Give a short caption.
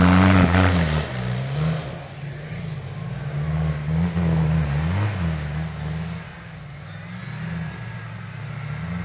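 Off-road vehicle's engine running unevenly under load, its revs rising and falling.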